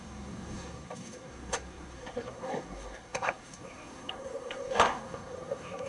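Scattered light clicks and taps of steel axles and wheels being fitted and handled on a pressed-steel Tonka toy truck chassis, the sharpest about five seconds in.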